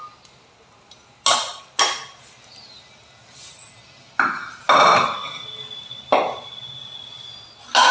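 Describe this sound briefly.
Steel pots and kitchen utensils clanking and knocking on and off, several strikes ringing briefly.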